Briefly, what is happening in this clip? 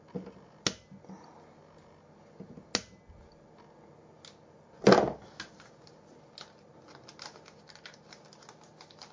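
Cutters snipping excess component leads on a soldered circuit board.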